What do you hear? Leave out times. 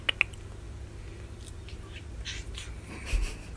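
Tabby cat gagging at food held to its face.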